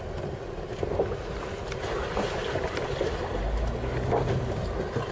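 Jeep running at low speed over a rough, bumpy dirt track: a low engine and tyre rumble with a few short knocks and rattles from the bumps, and wind on the microphone.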